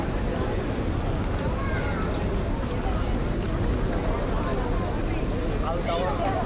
Willy-Brandt-Platz, Essen - square ambience
outside of a cafe at Willy-Brandt-Platz, near main station, Essen
(Sony PCM D50, OKM2)